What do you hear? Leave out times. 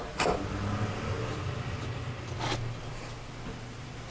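Irregular sharp clicks and light knocks of hands working on a plywood jig with metal fittings.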